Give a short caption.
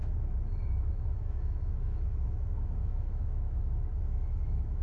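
Diesel railcar running slowly with a steady low engine rumble.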